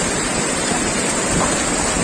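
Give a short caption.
A fast, shallow mountain stream rushing over rocks, a steady even sound of running water.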